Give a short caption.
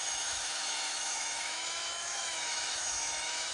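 Cordless drill boring a hole into a fresh kudzu root.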